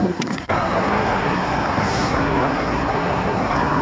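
Steady city road-traffic noise, an even hiss of passing vehicles that starts abruptly a little under a second in, after a few faint clicks.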